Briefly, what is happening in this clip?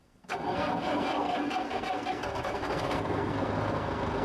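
International 574 tractor's diesel engine being started with its newly replaced Thermostart heat plug: short bursts of noise.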